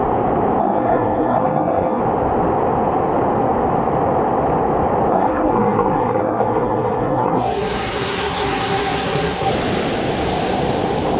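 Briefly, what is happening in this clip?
River Usk's Mill Falls rapid rushing and churning: a loud, steady roar of whitewater heard right at water level.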